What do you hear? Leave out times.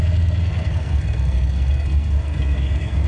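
Classic car engines running at low speed as a line of old cars rolls slowly past, a steady low rumble.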